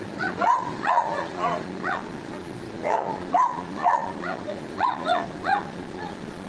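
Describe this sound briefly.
Dogs in shelter kennels barking and yipping in repeated clusters of short barks, over a steady low hum.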